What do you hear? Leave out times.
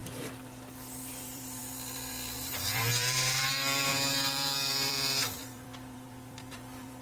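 Small DC spindle motor of a Panasonic DVD-S35 run straight off a bench power supply.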